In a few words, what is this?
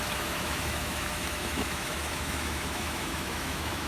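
running water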